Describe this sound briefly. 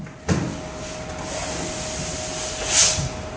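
Drywall knife and wide blade scraping joint compound across drywall in repeated short swipes, about ten of them, irregularly spaced. A faint steady hum runs underneath.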